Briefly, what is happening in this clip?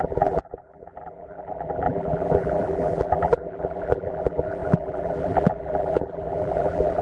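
Muffled underwater sound picked up by a submerged camera: a steady droning hum over water noise, of the kind a distant boat engine carries through the sea.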